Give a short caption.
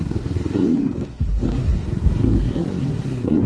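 Sharmax RX300 enduro motorcycle's engine revving up and dropping back again and again, in repeated bursts, as the bike is worked to get it unstuck. The rear wheel is spinning in deep, heavy snow.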